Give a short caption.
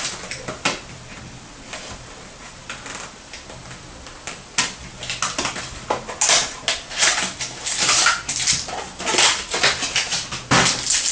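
Light handling clicks.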